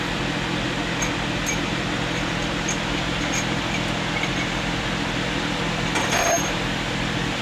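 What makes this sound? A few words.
machine hum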